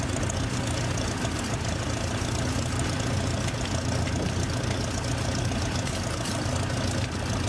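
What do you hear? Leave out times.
Vintage tractor engine running steadily under load while pulling a mounted plough, a continuous low drone with no change in pace.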